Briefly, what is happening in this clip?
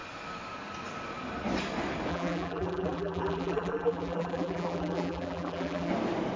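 Osaka Municipal Subway 30 series aluminium-bodied train pulling out of the station.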